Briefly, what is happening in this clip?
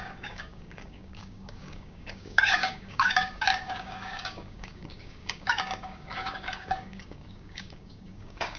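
Metal spoon scraping and clinking against the inside of a small tin of caviar, scooping out the last of it. The scraping comes in three bouts.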